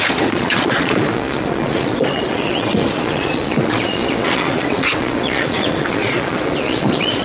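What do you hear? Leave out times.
Scattered footsteps and light knocks, with birds chirping faintly a few times over steady outdoor ambience.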